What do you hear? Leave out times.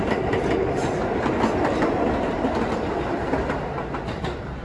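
R188 subway train running past on the elevated steel structure: a steady rumble with wheels clacking over the rail joints.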